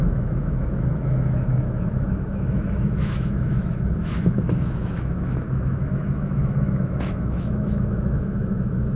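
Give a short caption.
Car idling at a standstill, heard from inside the cabin.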